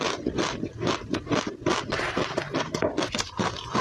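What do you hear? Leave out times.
Matcha powdery ice being chewed, a dense run of crisp crunches, with a metal spoon scraping and scooping the frozen powder in a plastic tub.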